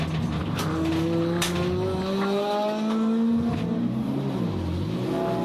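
Toyota Starlet Glanza's four-cylinder engine under hard acceleration, heard from inside the cabin. The engine note rises steadily, drops about four seconds in at a gearshift, then climbs again.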